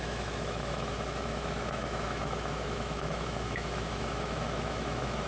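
Steady low hum and hiss, like a running fan, with a couple of faint clicks.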